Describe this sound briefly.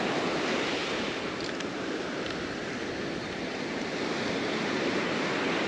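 Surf breaking and washing up onto a sandy beach: a steady rush of waves.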